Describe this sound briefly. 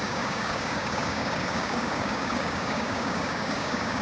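Water rushing over rocks in a shallow riffle: a steady, even rush.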